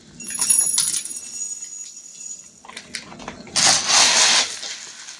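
A dry rice and broken-vermicelli mix is scooped with a plastic measuring cup and poured into a glass mason jar. A light rattle of dry grains comes about half a second in, and a louder rushing rattle about three and a half seconds in.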